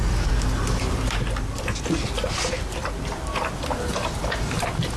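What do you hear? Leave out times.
Standard poodle with its head in a bowl, making a run of irregular clicks and taps.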